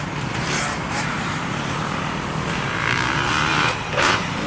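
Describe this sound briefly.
Dirt bike engines at a motocross track.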